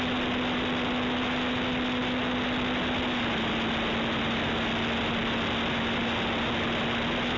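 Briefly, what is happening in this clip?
Parkzone T-28 Trojan RC plane's electric motor and propeller droning steadily in flight, heard loud and rushing with wind from a camera on the plane.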